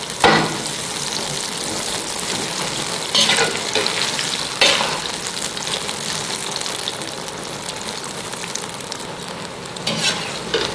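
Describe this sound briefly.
Batter-coated cauliflower florets deep-frying in hot oil in a kadai, a steady bubbling sizzle. A perforated steel skimmer stirring them knocks and scrapes against the pan with several sharp clicks.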